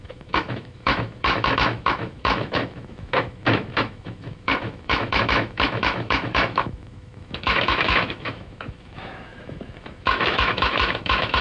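Manual typewriter typing: quick runs of sharp keystrokes, about five or six a second, broken by short pauses.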